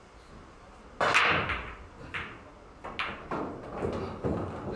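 Pool balls being struck: a sharp clack of cue and ball about a second in, the loudest sound, then a string of lighter knocks over the next few seconds as the balls hit each other and the cushions.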